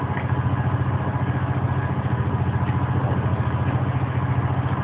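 A motor running steadily, with an even throb of about eight pulses a second, like an engine idling.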